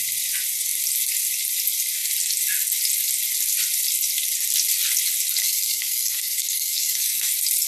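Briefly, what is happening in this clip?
Flour-dredged chicken thighs sizzling in hot olive oil in a nonstick frying pan: a steady hiss with scattered small crackles.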